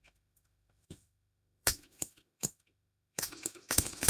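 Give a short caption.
Small model three-stroke gasoline engine with buzz-coil ignition: a few separate clicks.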